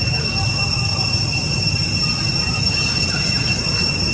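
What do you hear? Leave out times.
Insects droning in a steady high-pitched whine that does not change, over a low steady rumble.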